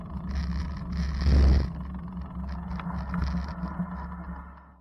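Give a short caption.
Steady low rumble of a moving vehicle heard from inside.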